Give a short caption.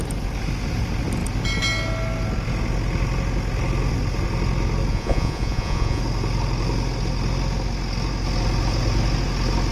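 JCB 3DX backhoe loader's diesel engine running steadily under load while it digs earth with its backhoe.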